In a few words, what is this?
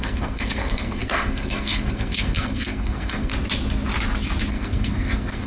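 dog claws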